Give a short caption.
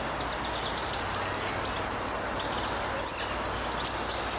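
Outdoor woodland ambience: small birds chirping in short, scattered calls over a steady low background hum.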